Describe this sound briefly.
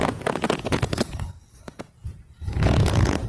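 Water buffalo grazing, ripping grass up with its mouth.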